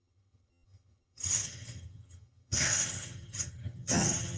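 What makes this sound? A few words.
breath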